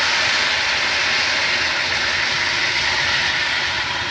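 Chicken pieces frying in hot lard in an aluminium pot, hissing and sizzling loudly as water is poured in from a kettle and flashes to steam. The hiss eases slightly near the end.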